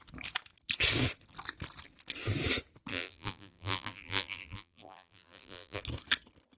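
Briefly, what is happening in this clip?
Close-miked eating of spicy black-bean-sauce noodles.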